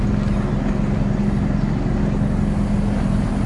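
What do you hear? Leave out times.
A ship's diesel engines droning steadily over a constant hiss of wind and water.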